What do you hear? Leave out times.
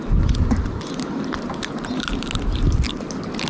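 Dungeness crab shell and gills being pulled apart by hand: irregular sharp cracks, snaps and crunches of shell.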